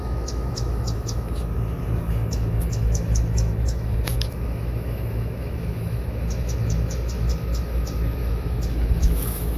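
A small bird giving short, high chip notes in quick runs of several at a time, separated by pauses, over a steady low rumble.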